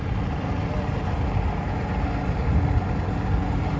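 Steady low engine rumble with a constant hum, such as a vehicle idling close by, mixed with wind buffeting the microphone.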